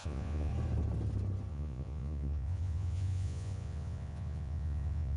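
A small electric tyre inflator's hum cuts off a fraction of a second in, and a side-by-side UTV's engine takes over, running steadily with a low rumble as the machine drives along a dirt trail, heard from inside the cab.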